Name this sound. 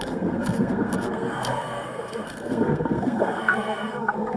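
bubbles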